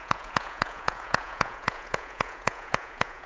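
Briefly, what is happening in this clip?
Audience applauding.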